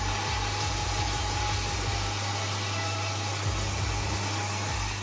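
Table saw running steadily with a constant hum and hiss while a wooden board is fed along the fence through the blade.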